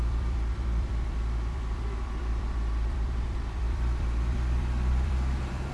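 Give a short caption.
A game-drive vehicle moving along.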